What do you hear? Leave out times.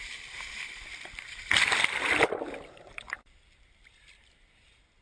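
Small sea waves washing over a camera at the waterline.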